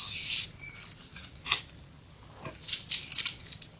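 Paper and card being handled on a tabletop: a short sliding rustle at the start, then scattered light clicks and rustles as a white die-cut paper flower is picked up.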